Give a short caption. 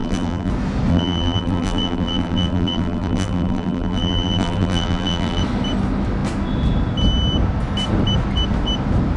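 Electric scooter's dashboard beeping during a reset.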